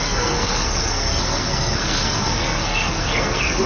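Outdoor ambience: a steady high-pitched insect buzz with scattered short bird chirps, more of them in the second half, over a low background rumble.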